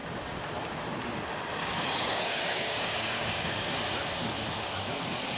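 Road and water noise heard inside a car driving on a rain-soaked road, swelling about two seconds in with a loud hiss of spray from the tyres.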